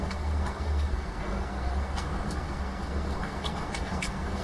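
Close-miked chewing and wet mouth clicks as a person eats saucy fried food, over a steady low hum.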